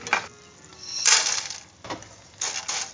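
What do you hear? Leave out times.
Shishito peppers and dried baby anchovies sizzling in a non-stick frying pan while a wooden spoon stirs and scrapes them, a quick, uneven series of scraping strokes over the sizzle.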